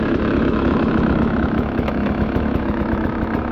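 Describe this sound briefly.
Beta 300 two-stroke dirt bike engine running steadily at low revs.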